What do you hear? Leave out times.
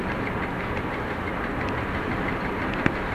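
Class 731 diesel locomotive under way, heard from its cab: a steady running noise of engine and wheels, with a handful of sharp clicks at irregular intervals.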